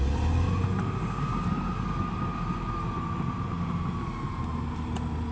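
Caterpillar D6R XL crawler bulldozer's diesel engine running under way, a steady low rumble with a high whine that rises about half a second in and then slowly falls away.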